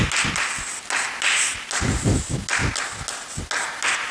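Chalk writing on a chalkboard: about a dozen sharp irregular taps as strokes begin, with soft scraping between them.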